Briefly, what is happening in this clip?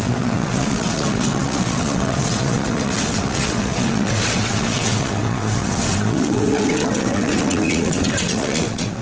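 Tatra T3 tram heard from aboard: a steady low hum from its running gear and electrics, with scattered clicks and rattles.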